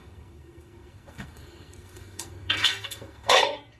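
A few short metallic clanks and rattles, the loudest about three and a half seconds in, from an engine stand as a Ford 172 diesel engine on it is turned onto its side.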